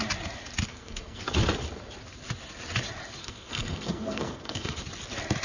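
Rustling and light clicks of wood-shaving bedding stirred by chinchillas scrabbling about and a hand moving through it, with a louder knock about one and a half seconds in and another near the end.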